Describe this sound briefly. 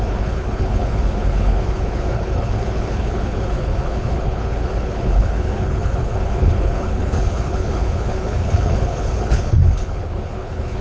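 Interior of a city double-decker bus on the move: a steady engine and road rumble with a faint constant hum and cabin rattles.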